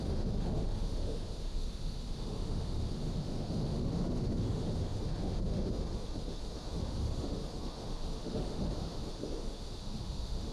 Zhongli Dist., Taoyuan City - Under the highway
Under the highway, Cicada cry, Traffic sound
Taoyuan City, Taiwan, 28 July 2017